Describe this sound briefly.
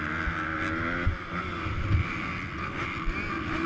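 Motocross bike engine running hard at race speed, its pitch rising and falling with the throttle, heard from on the bike.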